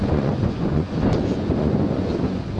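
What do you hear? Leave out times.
Wind buffeting the microphone aboard a cruise boat, over the low steady rumble of the boat's engine.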